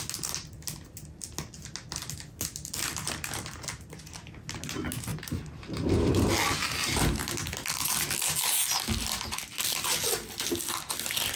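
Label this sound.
booster pack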